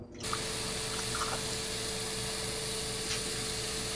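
A steady rushing hiss with a low hum under it sounds at the stovetop as tomato soup is poured from a carton into a saucepan on a lit propane burner. The noise starts abruptly about half a second in and cuts off suddenly at the end.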